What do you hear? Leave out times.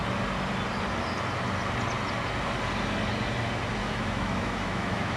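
Steady low rumble of distant road traffic, with a few short runs of quick high chirps from a small bird.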